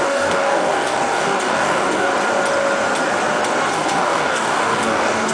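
Napkin paper folding machine running: a steady mechanical whir with a faint whine and a light, regular ticking as the tissue web feeds from the jumbo roll.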